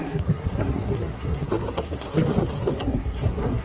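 Wind buffeting the microphone over a steady low rumble, irregular and noisy throughout.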